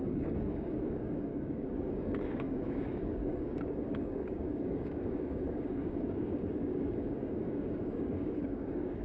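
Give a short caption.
Steady road and engine noise inside a moving car's cabin.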